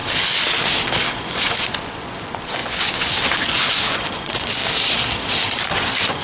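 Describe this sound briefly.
Paper rustling and crinkling as the pages of a handmade junk journal are turned and loose paper tags and cards are handled, in short bursts.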